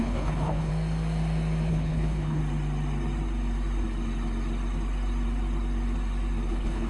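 1992 Honda Civic's 1.5-litre four-cylinder engine running steadily just after starting, heard from inside the cabin. It is the first start on a newly swapped wiring harness, and it is running fine.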